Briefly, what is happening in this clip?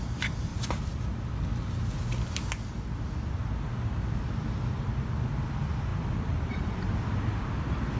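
Steady low background rumble.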